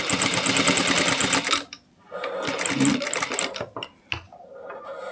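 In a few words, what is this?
sewing machine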